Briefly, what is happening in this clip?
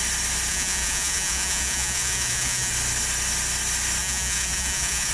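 Large log band sawmill running with a steady machine hum.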